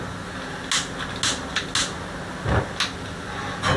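A handful of sharp metallic clicks and knocks, irregularly spaced over a few seconds, as an enamel pot is handled and lifted off a gas stove's burner grate.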